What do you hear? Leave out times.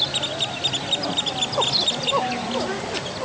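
A mixed flock of waterbirds calling: rapid runs of short, high repeated notes over scattered lower calls.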